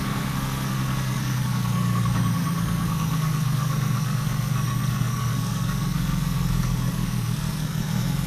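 Jaguar Mk2's XK straight-six engine running steadily, its note rising slightly about one and a half seconds in, as the car is backed out with its rear brakes seized solid.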